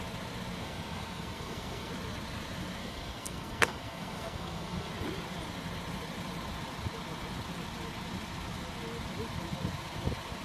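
Diesel engine of a parked coach idling steadily at its stop, left running while stationary. A single sharp click sounds about three and a half seconds in.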